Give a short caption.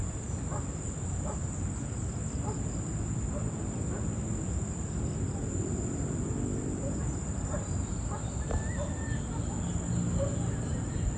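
Evening outdoor ambience: a steady high-pitched drone of insects, with scattered short bird chirps and a low steady rumble underneath.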